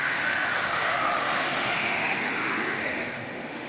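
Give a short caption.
A vehicle passing at speed on a toll road.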